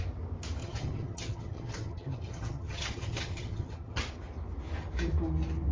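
Small plastic clothes hangers clicking and clattering against each other as baby clothes are hung, with cloth rustling, in a string of light, irregular clicks over a low steady hum.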